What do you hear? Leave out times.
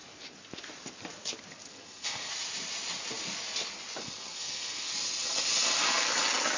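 Small ground firework hissing as it sprays sparks.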